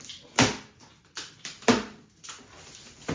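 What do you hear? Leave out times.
Packing tape being slit and peeled on a cardboard box and the box's flaps pulled open: four sharp rips and cardboard cracks.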